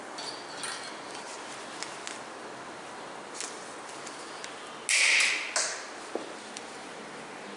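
Light ticks of handling, then a sharp metallic clink that rings briefly about four and a half seconds in, followed by a smaller clink.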